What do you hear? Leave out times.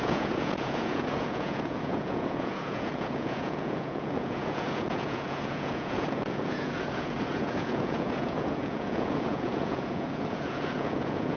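Wind rushing over the action camera's microphone on a moving motorbike, with the bike's engine running as a steady low hum underneath.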